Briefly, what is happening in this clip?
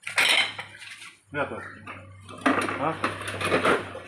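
Metal tools clinking and tapping against an aluminium automatic-transmission case as it is knocked and pried apart, in quick runs of sharp strikes.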